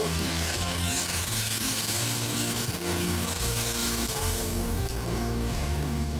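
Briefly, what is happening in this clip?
Food frying in hot oil in a metal kadai, stirred and scraped with a metal spatula.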